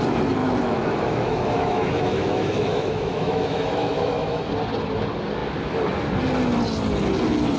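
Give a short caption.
A field of super late model stock cars running laps on a short oval. Their V8 engines rise and fall in pitch over and over as the cars power out of the turns and pass by.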